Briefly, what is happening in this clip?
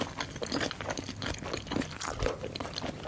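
Close-miked chewing of a mouthful of hongeo samhap (fermented skate with pork and aged kimchi), with dense, irregular wet crunching throughout.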